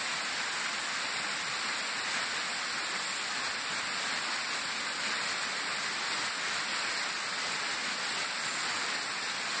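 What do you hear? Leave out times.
Water of a small rocky stream cascading over boulders: a steady, even rush.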